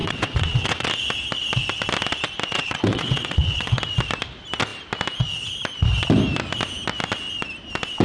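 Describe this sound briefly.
Fireworks display.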